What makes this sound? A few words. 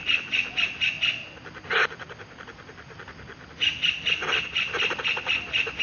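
kingfisher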